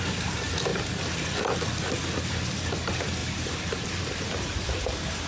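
Hands handling and fitting the canopy of an Align T-Rex 600L Dominator RC helicopter: scattered light clicks and taps, the sharpest about a second in, over a steady low hum and faint crackle.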